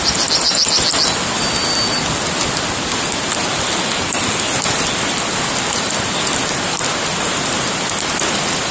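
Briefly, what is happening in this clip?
Nadya log fire, two long logs laid one on the other, crackling with frequent sharp pops and ticks over a soft hiss.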